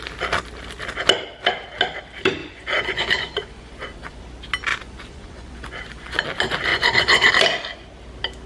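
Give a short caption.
A table knife sawing through toasted bread in an egg-and-avocado sandwich on a plate: rasping strokes with sharp clicks of the blade.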